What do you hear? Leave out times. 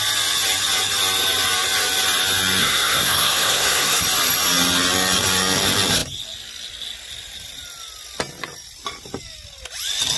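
Angle grinder with a Bad Dog cutting wheel cutting through a metal bracket.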